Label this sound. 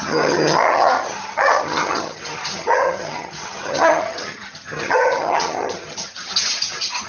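dog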